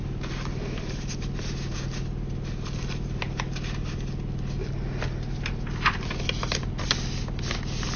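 Soft paper rustling and handling noises as the pages and popsicle-stick tabs of a handmade paper journal are moved and turned, with a few sharp clicks about five and a half to six and a half seconds in, over a steady low hum.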